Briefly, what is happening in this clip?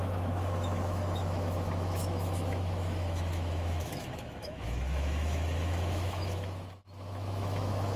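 Bulldozer's heavy diesel engine running steadily under load, with a deep, even note.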